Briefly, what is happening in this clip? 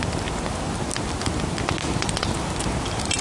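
Wood campfire crackling with scattered sharp pops, along with a few light clinks of a metal kettle and cup being handled.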